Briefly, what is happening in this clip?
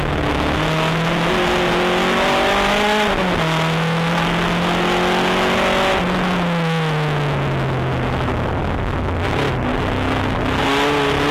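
Škoda Felicia 1400's 1.4-litre four-cylinder engine driven hard through a rally stage, heard from inside the car. The engine note climbs under acceleration and drops away on lifting off, over and over, with road and tyre noise underneath.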